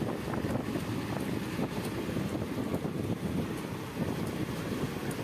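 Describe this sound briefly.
Wind rushing over the camera microphone of a moving bicycle, over a steady rumble of city road traffic that includes a bus running close alongside.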